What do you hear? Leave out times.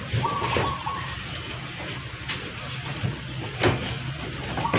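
Plastic top cover of an LG twin-tub washing machine being pressed and slid into place by hand: scattered knocks and clicks of plastic on plastic.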